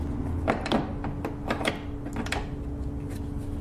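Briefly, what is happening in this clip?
Plastic C-pillar trim panel being worked loose by hand: scattered clicks and rubbing of plastic as a stuck retaining clip is worked at, over a steady low hum.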